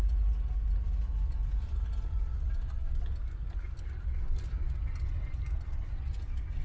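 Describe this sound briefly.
Volkswagen Kombi van driving on town streets.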